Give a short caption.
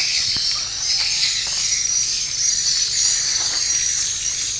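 Insects chirring steadily and high-pitched.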